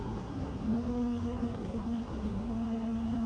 Rummelsburg, Berlin, Germany - Brown coal barges unloading, Heizkraftwerk Klingenberg
Brown coal arriving from opencast mines by barge is unloaded by huge grabbers on cranes that swing their load in a graceful arc to dump it on the vast coal stores. The thundering of the grabber into the barge is accompanied by the sounds of water pouring into the canal and heavy traffic in this bleak, but impressive, industrial area.